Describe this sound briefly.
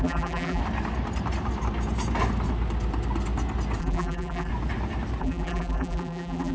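Komatsu D31PX crawler bulldozer's diesel engine running steadily.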